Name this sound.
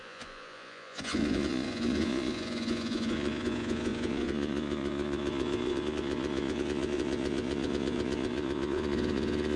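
dirt bike engine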